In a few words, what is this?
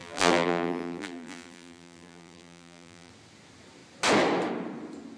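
pistol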